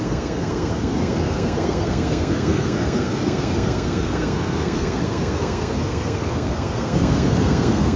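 River rapids: a cascade of white water rushing over and between rocks in a steady, loud, unbroken noise, a little louder in the last second.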